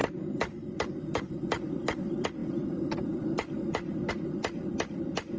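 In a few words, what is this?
hammer on anvil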